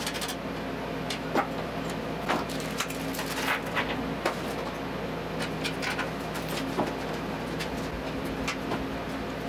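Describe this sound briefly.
Scattered small clicks and taps of screws and cross dowels being handled and fitted into an aluminium rail on a wooden frame, over a steady electrical-sounding hum.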